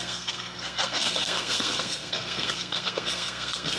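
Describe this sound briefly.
Cardboard box and packaging being handled: irregular rustling, crinkling and tapping as flaps and tabs are pulled, over a steady low hum.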